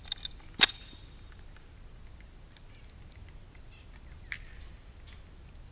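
A single handgun shot about half a second in, a sharp crack with a brief ring, followed by faint chirps of birds in the background.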